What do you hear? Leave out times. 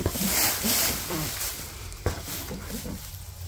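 Straw bedding and the wet birth sac rustling and crackling as a newborn foal is rubbed down by hand, with a few short, low animal sounds.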